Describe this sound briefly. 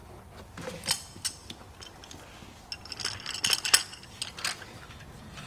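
Metal clinking and clattering of a main bearing cap and its bolts being fitted to a bare engine block and run down with a socket on a speed handle.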